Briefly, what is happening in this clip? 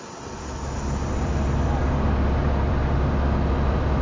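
Airport apron bus driving, heard from inside.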